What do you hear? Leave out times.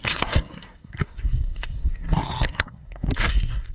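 River water splashing, sloshing and gurgling over a waterproof camera held at the surface as it dips in and out of the water, with a series of sharp, irregular splashes over a low rumble.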